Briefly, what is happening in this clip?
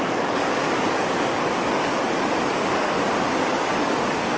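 Loud, steady rush of whitewater rapids.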